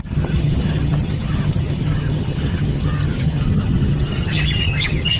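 Open-air ambience: a steady low rumble of wind on the microphone, with birds calling briefly near the end.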